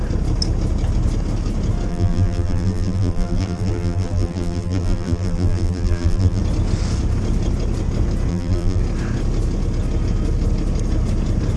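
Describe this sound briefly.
Small outboard motor running steadily at low trolling speed, pushing a rowboat along.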